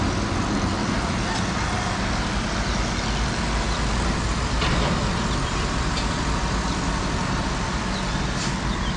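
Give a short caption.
Steady road traffic noise: a constant low rumble of trucks and cars on the roads and bridge below, with a few faint short higher sounds now and then.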